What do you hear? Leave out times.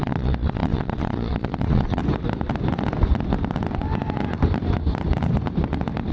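Aerial fireworks display with many shells bursting at once.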